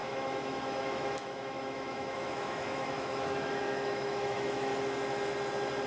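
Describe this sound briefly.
Doosan MX2500 LST multi-axis CNC lathe running.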